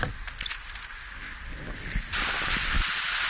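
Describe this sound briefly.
A snowboard sliding and scraping over spring snow, a steady rushing hiss, with wind buffeting the camera microphone in deep gusts.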